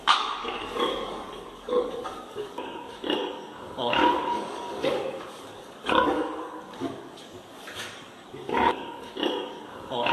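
Pigs in a sow barn calling, short grunting calls repeating at irregular intervals every second or so.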